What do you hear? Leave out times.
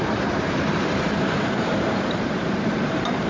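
Automatic railway level crossing clearing after a train: a steady rumble with scattered clicks.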